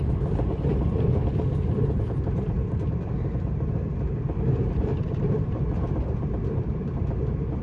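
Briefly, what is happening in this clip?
Steady low rumble of a Puyuma Express TEMU2000 tilting electric train running along the line, heard from inside a passenger car: wheels on the rails and the car's running noise.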